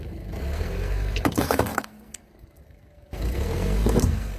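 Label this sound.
car crushing plastic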